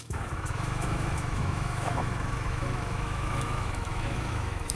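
Honda motorcycle engine running steadily while it is ridden, a dense low rumble with no changes in pitch.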